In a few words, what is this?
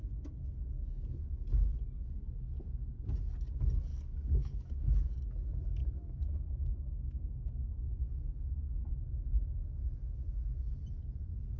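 car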